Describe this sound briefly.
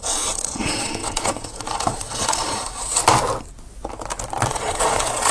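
Stiff plastic blister pack being pulled open by hand, crinkling and crackling.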